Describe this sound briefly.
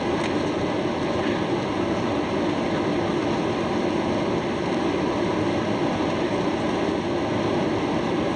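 Steady cabin noise inside a Boeing 737-800 climbing after takeoff: the even drone of its CFM56-7B turbofan engines and the rush of air past the fuselage, unbroken throughout.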